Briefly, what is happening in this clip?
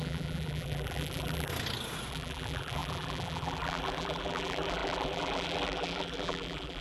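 Diesel-hauled passenger train passing at speed.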